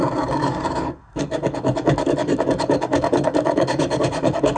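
A metal coin scratching the coating off a paper scratch-off lottery ticket in rapid back-and-forth strokes. It stops briefly a little after a second in, then carries on.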